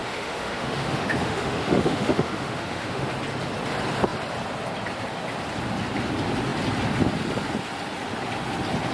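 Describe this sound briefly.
Typhoon storm of heavy, wind-driven rain, a dense steady rush of noise with a few brief knocks.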